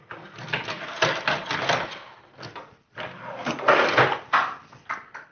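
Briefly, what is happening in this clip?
Aluminium guide rail being slid into place and clamped on a wooden tabletop: two stretches of scraping and rattling with small clicks and knocks.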